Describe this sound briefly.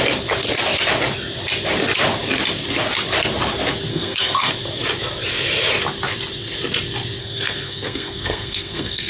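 Close-up eating sounds: a person biting and chewing boiled buffalo skin and fresh cucumber, with many small crisp crunches and wet mouth clicks at an irregular pace.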